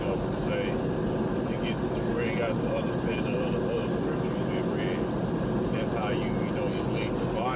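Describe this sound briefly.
Steady road and engine noise inside a moving vehicle's cabin at highway speed, with faint, indistinct voices under it.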